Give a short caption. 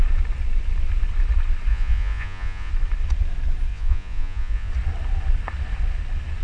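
Riding noise from a mountain bike on a dirt singletrack: a steady wind rumble on the camera's microphone over the hiss of tyres rolling on dirt, with a few sharp clicks from the bike.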